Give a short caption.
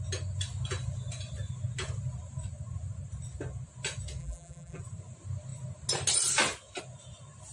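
Metal tools clinking and tapping against a Hero Splendor Plus motorcycle engine's crankcase during engine assembly, in scattered sharp clicks over a steady low hum.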